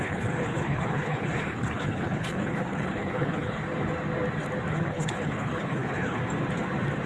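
Steady city background noise: a continuous low rumble like distant traffic, with a faint steady hum underneath and a single small click about five seconds in.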